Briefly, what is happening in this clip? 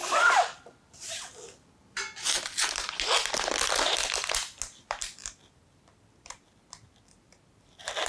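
Crinkling of a metallised anti-static bag being handled and opened, in two stretches.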